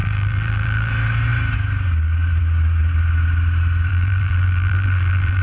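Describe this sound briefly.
Ducati 900 SS air-cooled L-twin engine running at low road speed, heard from the rider's seat. Its note changes a few times as the throttle opens and closes.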